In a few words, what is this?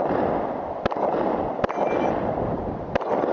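pistol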